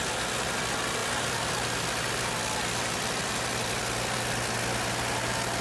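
Farmtrac 35 Champion and Eicher tractors' diesel engines running hard and steady under heavy load, the two tractors pulling against each other in a tug-of-war.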